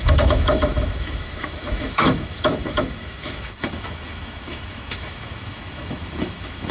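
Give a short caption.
Scattered light clicks and knocks over a quiet background.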